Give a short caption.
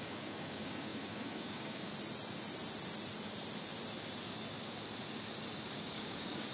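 Cicada calling.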